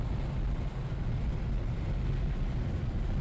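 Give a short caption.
Steady road and wind noise inside a moving car's cabin at highway speed, heaviest in the low rumble.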